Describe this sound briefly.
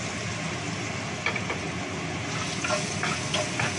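Wooden spatula stirring and tapping against a nonstick wok as garlic and pepper paste fries in oil, with light sizzling and irregular clicks of wood on the pan. A steady low hum runs underneath.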